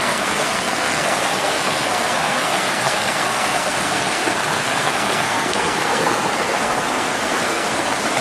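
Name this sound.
river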